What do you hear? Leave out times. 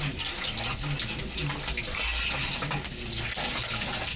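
Fish frying in a pan over an open wood fire: a steady sizzle.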